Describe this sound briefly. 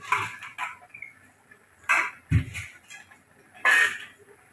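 A few light sharp knocks and clicks.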